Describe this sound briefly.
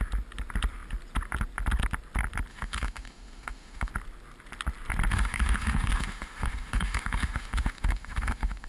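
Skis running through deep powder snow: a rushing, swishing hiss that swells and fades in surges with the turns.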